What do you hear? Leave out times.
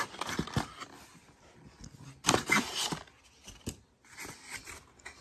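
Packaging being handled: a moulded plastic insert tray and cardboard inserts lifted and moved in a hair dryer's carry case, a string of irregular scrapes and rustles with some tearing.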